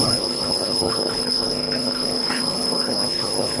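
Steady electrical mains hum with a faint high steady whine over it, and nothing else heard.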